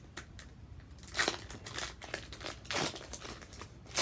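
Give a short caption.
Foil Pokémon card booster pack being handled and torn open.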